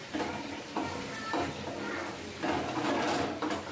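Chilli chicken frying in a black non-stick pan, sizzling while a steel spoon stirs it, with repeated scrapes and knocks of the spoon against the pan.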